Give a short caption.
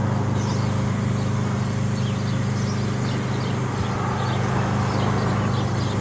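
Lawn mower engine running steadily with a constant low hum.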